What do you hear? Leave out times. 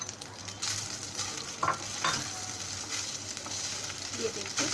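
Cooked rice being stirred into fried vegetables in a hot wok with a spatula.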